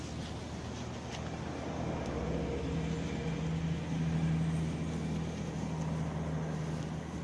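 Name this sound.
vehicle engine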